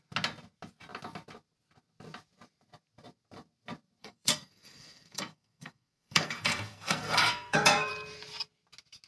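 Screwdriver turning out screws and a floppy drive being handled in a sheet-metal drive bracket: a run of small metallic clicks and ticks, with louder scraping in the middle and a brief metal ring about seven and a half seconds in as the drive is worked out of the bracket.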